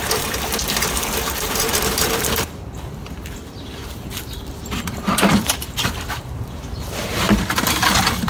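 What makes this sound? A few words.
birds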